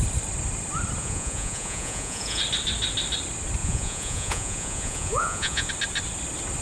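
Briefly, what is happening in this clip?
Swamp insects: a steady high-pitched drone.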